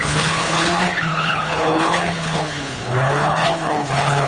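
First-generation Mazda MX-5 Miata's four-cylinder engine revving up and down about three times as the car slides, its tyres squealing and skidding on the concrete with each burst of throttle.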